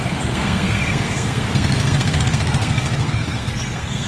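Engines of many motorcycles and scooters running together in a packed street, a loud, steady din of motor traffic.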